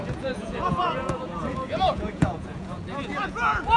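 Distant voices calling out across an open football pitch, with a sharp knock about two and a half seconds in.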